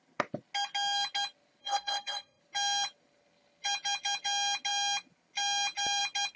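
Arduino sending Morse code as a keyed beep tone, spelling out the ham radio signal report 'RST 379' in short and long elements grouped into letters and numbers. A single click comes just before the first beep.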